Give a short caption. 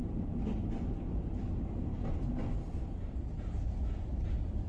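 Narrow-gauge railway carriage in motion, heard from inside: a steady low rumble of the running gear with irregular clicks and knocks as the wheels pass over rail joints and points.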